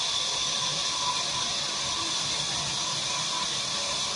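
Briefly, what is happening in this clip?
A large vertical band saw ripping a wooden log lengthwise: a steady high whine over a hiss.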